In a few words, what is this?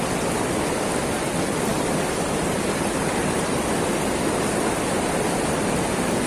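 ambient noise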